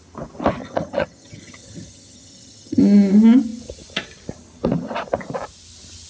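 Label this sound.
bath bomb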